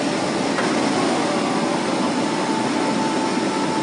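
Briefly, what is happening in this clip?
Airliner cabin noise: a steady rushing hum.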